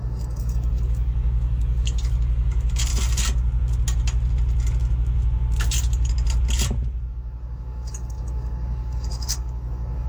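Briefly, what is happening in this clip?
Heavy steel tow chain clinking and rattling again and again as it is wrapped and hooked around a truck's undercarriage, over the steady low hum of an idling truck engine.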